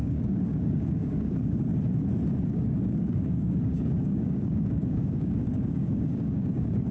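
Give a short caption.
Steady low roar inside the cabin of an Airbus A330-300 climbing after takeoff: its Rolls-Royce Trent 700 engines at climb power, together with airflow over the fuselage.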